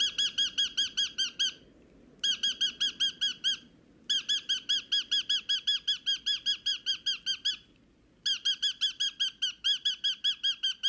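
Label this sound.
lovebird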